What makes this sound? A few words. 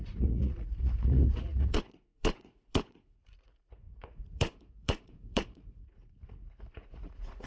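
pistol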